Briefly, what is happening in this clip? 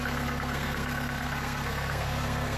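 Kubota DC70 combine harvester's diesel engine running steadily on a test run.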